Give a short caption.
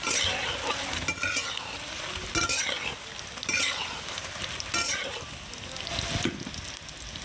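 Whole boiled eggs sizzling in hot oil in an aluminium kadhai as they brown.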